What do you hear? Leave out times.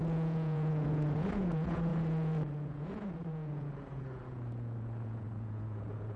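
Nissan R90CK's twin-turbo V8 race engine at speed, heard from the cockpit.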